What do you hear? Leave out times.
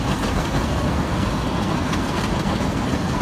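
Freight train cars, boxcars and covered hoppers, rolling steadily past close by: a continuous rumble and rattle of steel wheels on rail, with occasional sharp clicks.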